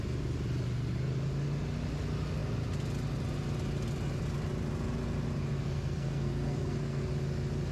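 Polaris ATV engine running steadily at low throttle as the quad moves at low speed, with an even, unchanging pitch and no revving.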